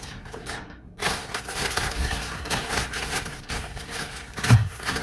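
Aluminium foil crinkling and crackling as a sheet is laid over a glass baking dish and pressed down and crimped around its edges by hand. There is one dull knock near the end.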